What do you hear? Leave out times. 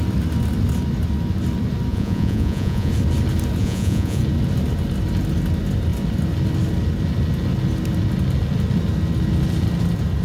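Boeing 737 jet engines spooling up to takeoff thrust, heard from inside the passenger cabin.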